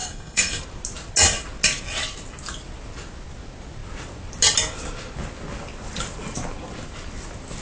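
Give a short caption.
A metal spoon clinking against a metal pot a few times as gravy is scooped out.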